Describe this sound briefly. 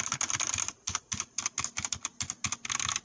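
Fast typing on a Redragon Castor K631 mechanical keyboard with Outemu Red linear switches and double-shot ABS keycaps: a dense stream of key clacks.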